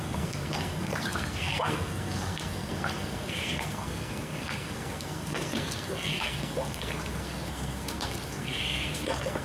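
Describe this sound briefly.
Koi feeding on floating pellets at the pond surface, with scattered sharp slurps, smacks and small splashes.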